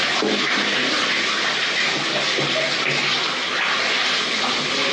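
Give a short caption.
Water running and splashing in a small tiled shower stall, steady throughout.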